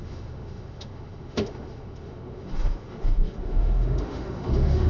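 Truck diesel engine and road noise heard from inside the cab, with a single short click about one and a half seconds in. In the second half the engine's low drone swells in uneven surges as the truck accelerates out of a roundabout.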